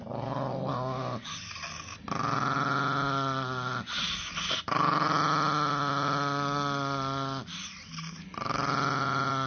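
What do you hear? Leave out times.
A small white dog growling at a dangled car key, lips drawn back over its teeth: about five long growls.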